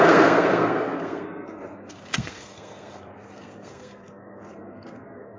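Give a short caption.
Artificial plastic hedge panel swung down close past the microphone and laid on the floor.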